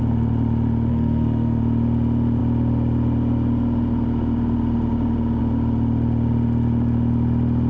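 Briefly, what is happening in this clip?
A vehicle's engine running steadily while driving, a constant low drone with road hiss.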